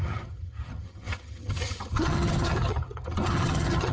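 Recoil starter being pulled on a Chicago Electric 800/900-watt two-stroke portable generator, choke on: a couple of light tugs, then two hard pulls about two seconds in and a second and a half later. The engine turns over without starting.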